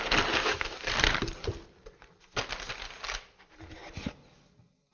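Kraft wrapping paper crinkling and rustling as a paper-wrapped package is handled and lifted out of a cardboard box. The rustling is heaviest for the first two seconds, comes in a few shorter bursts after that, and stops shortly before the end.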